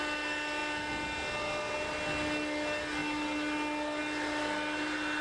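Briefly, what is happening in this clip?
Wheeled mini excavator working: its diesel engine and hydraulics run with a steady hum while it swings a bucket of soil over and tips it into a tracked dumper.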